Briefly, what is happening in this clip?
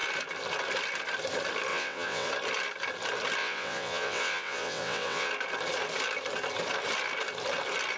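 Hand-cranked coffee pulper turning, fresh coffee cherries rattling through its drum in a dense, steady clatter as the skins are stripped from the beans.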